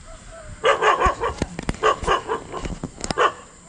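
A dog barking: a run of short, quick barks starting about a second in, with a few sharp clicks among them.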